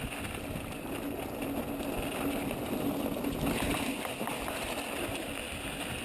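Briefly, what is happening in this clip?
Ibis Mojo HD full-suspension mountain bike descending a loose dirt trail at speed.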